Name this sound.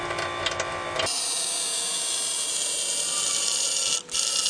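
faucet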